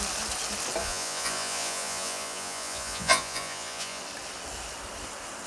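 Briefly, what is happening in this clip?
Hot oil sizzling as pieces of fried dough pastry cook in a frying pan, the hiss fading gradually as the last pieces are lifted out.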